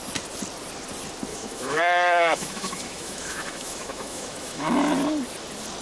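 Sheep bleating: one loud bleat about two seconds in, then a fainter, lower bleat about five seconds in.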